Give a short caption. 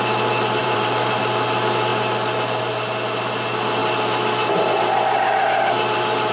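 Metal lathe running while a twist drill in the tailstock chuck drills the center of an aluminium pulley blank: a steady motor hum with the drill cutting.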